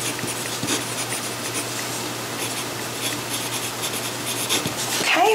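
Pen writing on paper: faint, scattered scratching strokes as words are written out by hand. A short vocal sound comes near the end.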